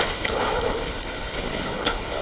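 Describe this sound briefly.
Sparse light clicks and knocks of a mug and coffee things being handled.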